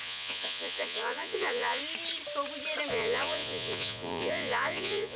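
Chopped vegetables sizzling as they fry in mustard oil in a pan, stirred with a spatula that scrapes and clicks against the pan. Gliding pitched sounds of some other source run over it.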